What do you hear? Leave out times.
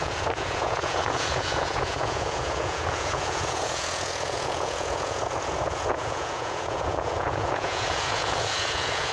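Steady drone of road, wind and engine noise from a vehicle driving at speed on a highway, swelling in places as other traffic passes close by.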